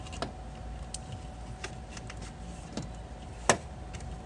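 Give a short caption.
Plastic retaining clips and the inner window frame of an RV door clicking and snapping at irregular intervals as the frame is pried loose from the outer frame. The clicks come thickest just before the frame comes free, over a steady hum.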